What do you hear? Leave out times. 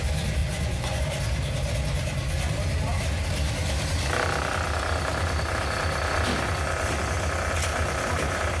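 Buick 455 V8 engine idling steadily.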